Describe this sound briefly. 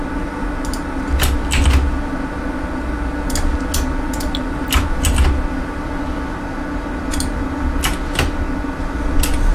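Computer keyboard keystrokes for shortcuts: scattered, irregular sharp clicks, a few at a time with gaps between, over a faint steady hum.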